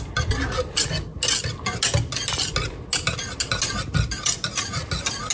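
A wire whisk stirring thickening semolina in a stainless-steel pot, its wires clicking and scraping against the metal sides in quick, irregular strokes as the mixture thickens into fufu.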